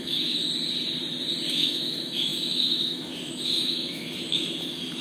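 Insects trilling steadily at a high pitch, swelling and easing every second or so, over a low steady hum.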